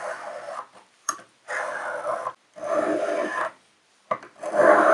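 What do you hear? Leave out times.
Steel blade of vintage Mikov scissors being sharpened on a whetstone.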